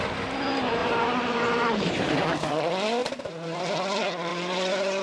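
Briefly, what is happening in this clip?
Rally cars driven flat out on a gravel special stage, their engines revving hard and rising and falling through the gears as they slide past, with tyres scrabbling on the loose surface.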